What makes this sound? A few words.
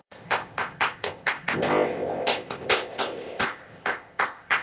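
hammer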